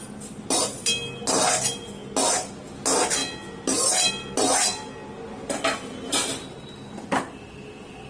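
A metal spoon scraping and knocking against a metal kadhai as roasted cumin and fennel seeds are scooped out. There are about a dozen sharp clinks and scrapes, some ringing briefly, spaced more widely toward the end.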